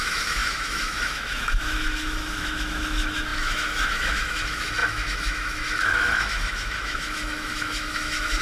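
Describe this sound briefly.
Working boat at sea.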